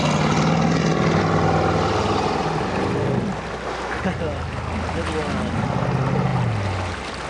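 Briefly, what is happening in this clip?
Speedboat engine running hard, its pitch rising and falling repeatedly as the boat speeds past and turns, with voices over it.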